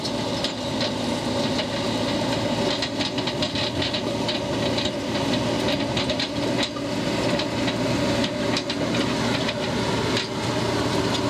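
Backhoe loader's diesel engine running steadily under load as the front bucket pushes soil and brush along a dirt road, with frequent clatter and scraping.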